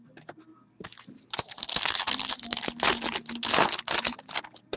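Foil wrapper of a hockey trading-card pack being torn open and crinkled by hand, a crackling rustle that comes in about one and a half seconds in and peaks twice before fading.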